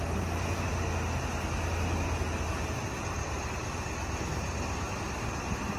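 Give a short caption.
Diesel engine of a Chelyabinets 50-tonne mobile crane truck running under load as it crawls up onto a low-loader trailer.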